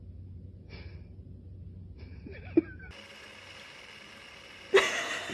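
A person's sudden loud, breathy outburst that dies away over about a second into a few short voiced sounds. Before it, a low steady hum and one sharp click.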